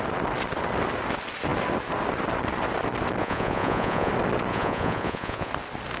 Sound effects > Objects / House appliances
Electromagnetic field recording of Elektron Digitakt 2 by using a pickup coil and Zoom h1n. Electromagnetic Field Capture: Electrovision Telephone Pickup Coil AR71814 Audio Recorder: Zoom H1essential
electromagnetic, coil, laptop, noise, field, electric, electrical, pick-up, elektron, Dikitakt, pickup, field-recording, magnetic